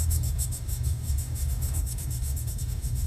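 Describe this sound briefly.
Sponge-tip applicator rubbing and burnishing chrome powder onto a nail tip: a faint, fast scratching of many short strokes.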